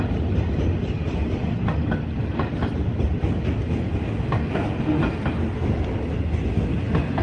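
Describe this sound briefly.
Container freight train's wagons rolling past close by.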